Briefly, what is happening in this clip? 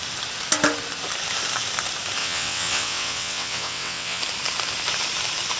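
Goat blood frying in a large iron wok, with a steady sizzling hiss.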